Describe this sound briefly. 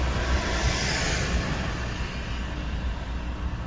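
Road traffic passing a stopped car.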